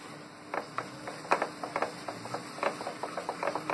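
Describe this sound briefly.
Wooden spatula stirring and scraping thick masala in a frying pan, giving quick, irregular clicks and taps throughout, over a faint steady hum.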